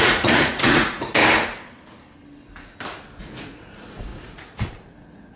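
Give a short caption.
Sharp metallic knocks of a hand tool striking at an old window frame's thin aluminum strip to break it out.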